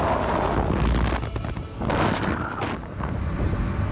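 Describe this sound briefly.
Wind rushing over the microphone of a moving two-wheeler, with its engine running underneath and the engine note rising and falling at times.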